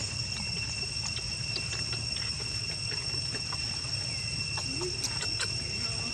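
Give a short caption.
Insects droning steadily in two high, unbroken tones, with scattered soft crackles of dry leaves underfoot as monkeys move on the leaf litter, over a low rumbling background.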